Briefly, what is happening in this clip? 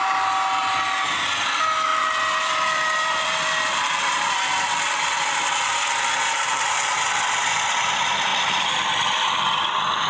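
Model Bachmann Class 42 Warship locomotive running with its train. The DCC sound decoder's diesel-hydraulic engine sound plays through a small speaker, mixed with the model's mechanism and wheels clattering over the track.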